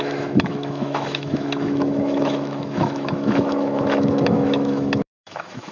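A steady engine drone holding several even pitches, with a few faint scuffs; it stops abruptly about four and a half seconds in.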